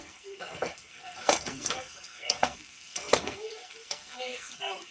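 A wooden spatula stirring whole shrimp frying in a metal pot, with several sharp knocks and scrapes against the pot over a light sizzle.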